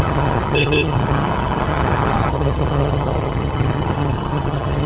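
Royal Enfield Bullet's single-cylinder engine running under way, with steady road and wind noise, and one brief vehicle horn toot about a second in.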